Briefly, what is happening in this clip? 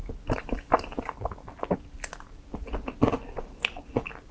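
Strawberry crepe cake being eaten: chewing and biting with many short, sharp mouth clicks throughout.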